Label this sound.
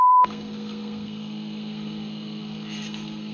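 censor bleep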